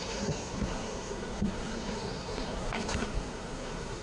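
A swarm of honeybees buzzing steadily around an open nuc and hive box, with a few light knocks in the first couple of seconds.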